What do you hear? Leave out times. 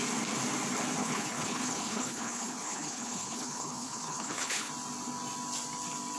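Electric soybean grinder running steadily, milling soaked soybeans with water into soy milk.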